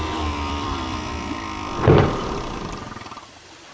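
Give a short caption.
Whale calls.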